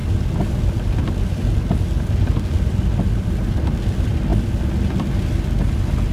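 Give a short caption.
VW T4 campervan driving on a wet road, heard from inside the cab: a steady low engine and road rumble.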